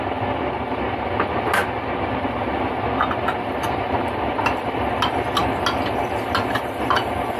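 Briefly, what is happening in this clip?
Metal spoon clinking against a small glass jar while stirring liquid.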